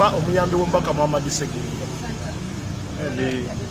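A man speaking for about the first second and a half and again briefly near the end, over a steady low engine hum of road traffic.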